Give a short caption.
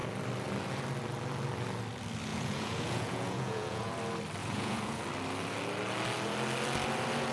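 Engines of several full-size demolition derby cars running at once, revving up and down again and again as they drive and manoeuvre.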